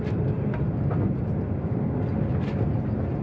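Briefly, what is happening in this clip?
Steady low rumble of a RENFE AVE high-speed train running at speed, heard inside the passenger car, with a faint steady hum and a few light clicks.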